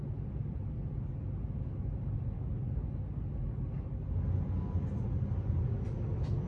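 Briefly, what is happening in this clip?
Hampton Bay Tiffany Sonoma ceiling fan running on high: a steady low whoosh of the blades with motor hum.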